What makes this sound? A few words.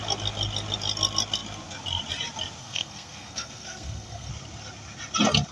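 tractor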